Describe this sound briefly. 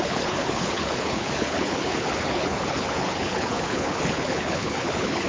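Rushing water of a waterfall and its stream: a steady, unbroken noise.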